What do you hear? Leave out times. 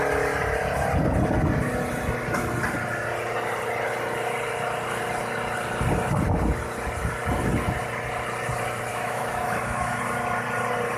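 Off-road 4x4's engine and winch working as the vehicle is hauled up a muddy bank: a steady mechanical whine, with four short louder bursts spread through.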